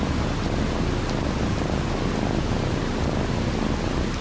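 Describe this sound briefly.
Scottish Fold kitten purring quietly and steadily, a low rumble, with a few faint ticks from licking its paw.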